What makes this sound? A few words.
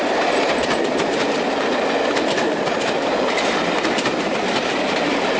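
steam train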